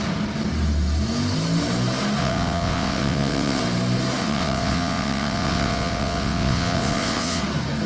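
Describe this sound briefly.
Porsche 911 2.0's air-cooled Typ 901/01 flat-six running on the spot.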